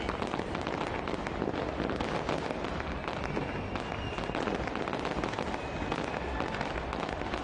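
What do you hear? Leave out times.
Fireworks display: a dense, continuous crackling and popping of bursting shells, with some low rumble underneath.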